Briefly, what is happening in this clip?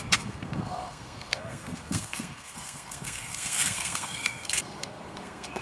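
Footsteps and scuffs on a disc golf tee pad during a drive.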